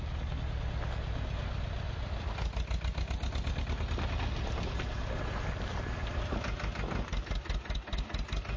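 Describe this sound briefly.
Same tractor's diesel engine running as it pulls a trailer loaded with river stones over gravel, a steady low chugging beat.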